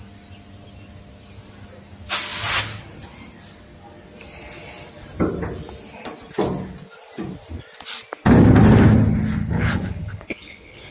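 Sheet-steel control-panel cabinet door swung shut with a loud slam about three-quarters of the way in, ringing as it dies away over about two seconds. Softer knocks and handling sounds on the cabinet come before it.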